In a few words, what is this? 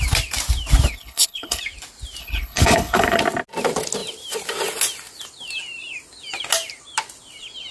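knocking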